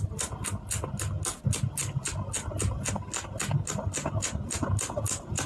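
Rapid, even ticking: sharp clicks at about five a second, like a clock or timer, with a faint low hum underneath.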